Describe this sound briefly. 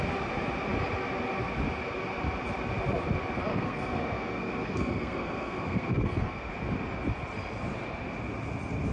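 Long Island Rail Road electric train pulling away from an underground platform into the tunnel: a steady rumble of wheels on rail with a high steady whine that fades in and out.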